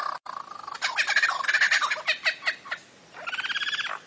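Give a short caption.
Bird-of-paradise calling: a busy run of loud squawks and sharp chirps, many in quick series of falling notes, with brief pauses between phrases.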